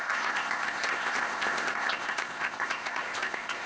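Audience applauding: many hands clapping steadily, thinning a little toward the end.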